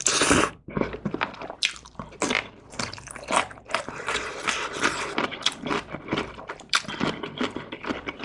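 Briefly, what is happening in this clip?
Close-miked eating of soupy instant ramyeon: several long, loud noodle slurps.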